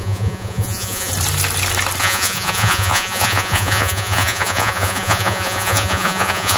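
A pan of rice boiling hard: a dense crackling bubbling over a steady low hum, starting about half a second in, while chunks of boiled meat are tipped into the pot.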